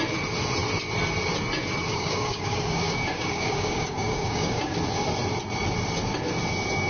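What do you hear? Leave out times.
JDGT-TF paper tulip cup forming machine running steadily: a continuous mechanical clatter of quick repeated clicks and knocks over a steady high-pitched tone.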